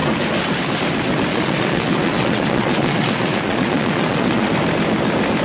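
Anti-aircraft machine gun firing in long, continuous rapid bursts.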